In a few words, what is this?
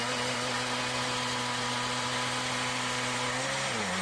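moped engine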